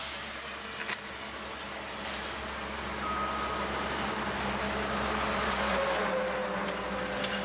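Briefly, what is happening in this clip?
John Deere 1470E forestry harvester running.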